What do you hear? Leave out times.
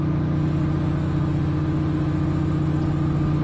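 An engine running steadily, a low even hum that holds the same pitch throughout.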